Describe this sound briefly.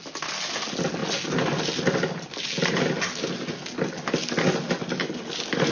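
Mahjong tiles clattering loudly, a dense run of clicking that starts suddenly.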